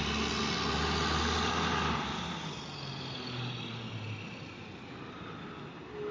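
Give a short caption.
Mack MR McNeilus rear-loader garbage truck's diesel engine pulling away and accelerating.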